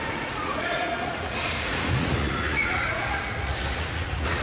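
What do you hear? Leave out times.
Ice hockey play in a reverberant rink: several sharp knocks and thuds from puck, sticks and boards, with voices calling out over the game.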